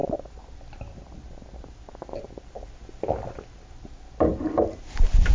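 Human stomach growling and gurgling on an empty stomach after exercise, in several short bursts that get louder, the strongest a little before the end. Near the end a much louder rustling noise comes in over it.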